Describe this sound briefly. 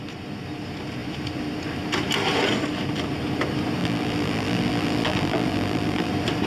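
Puloon UCDM cash dispenser module running: a steady motor whir with occasional sharp clicks of the mechanism.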